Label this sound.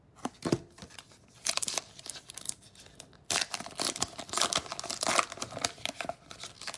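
foil wrapper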